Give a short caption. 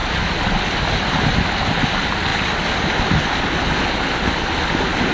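Steady rushing and sloshing of floodwater as a vehicle drives through a waterlogged street.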